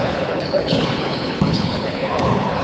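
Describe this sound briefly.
A basketball being dribbled and bouncing on an indoor court, with players' voices echoing in the gym.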